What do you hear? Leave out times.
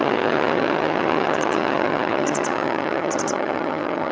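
A Tohoku Shinkansen bullet train running past at speed on a distant viaduct.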